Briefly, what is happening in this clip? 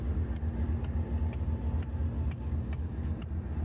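Diesel-electric locomotive (Pakistan Railways RGE-24) idling close by.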